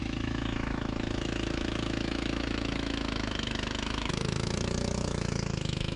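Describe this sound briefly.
An engine running steadily.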